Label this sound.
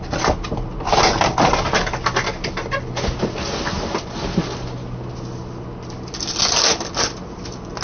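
card pack wrapper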